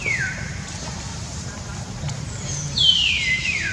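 Baby macaque giving high, falling squeals: one short call about a third of a second in, then two more in quick succession near the end.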